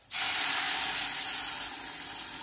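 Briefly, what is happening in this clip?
Water poured into a hot butter-and-flour roux in a saucepan.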